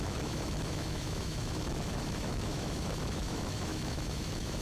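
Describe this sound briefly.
A small drone's electric motors and propellers whirring steadily and loudly while it flies, with air rushing over the microphone.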